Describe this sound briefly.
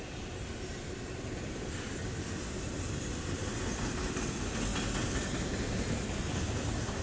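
Double-stack intermodal freight train passing close by, with a steady rumble and rattle of its cars' wheels on the rails.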